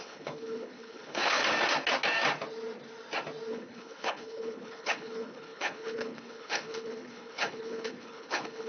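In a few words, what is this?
printer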